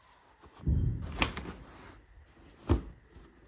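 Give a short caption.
Handling noises from a baby bassinet being assembled: fabric and padded mattress rustling and a fabric strap being fastened around the frame tube, with scattered clicks and knocks from the frame. The sounds come irregularly.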